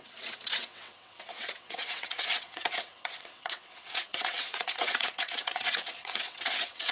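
Dry concrete mix of Portland cement, recycled glass and metakaolin being stirred with a stick in a small plastic tub: quick, irregular scratchy scraping strokes, several a second.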